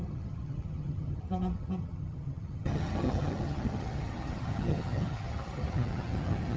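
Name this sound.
construction machinery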